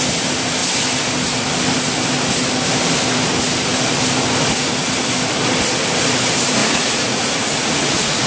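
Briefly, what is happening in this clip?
Steady machinery noise on a wire mesh welding line: an even, loud hiss with a constant low hum underneath.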